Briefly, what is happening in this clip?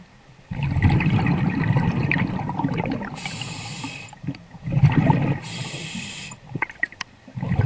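A scuba diver breathing through a regulator underwater.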